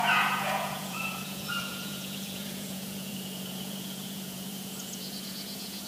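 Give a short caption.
A pack of hunting dogs baying together while running a rabbit's trail.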